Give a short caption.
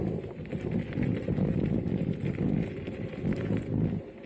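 Electric mountain bike riding over a rough trail: a steady low rumble with many small rattling knocks.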